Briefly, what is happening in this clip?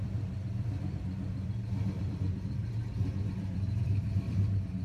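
A 1970 Pontiac GTO Judge's V8 engine idling steadily.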